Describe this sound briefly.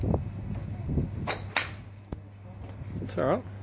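A golf club striking a ball off a driving-range mat.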